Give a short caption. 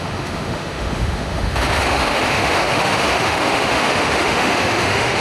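Rushing mountain river.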